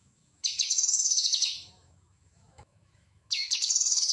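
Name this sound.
leafbird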